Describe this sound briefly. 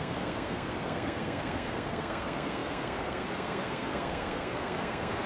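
Steady, unbroken rush of water pouring down a waterfall.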